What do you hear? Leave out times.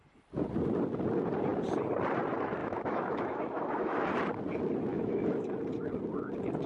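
Wind buffeting the microphone.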